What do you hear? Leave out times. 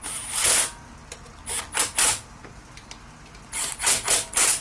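Socket ratchet clicking in short bursts of strokes, tightening the air filter housing nuts on a Honda GCV160 lawn mower engine.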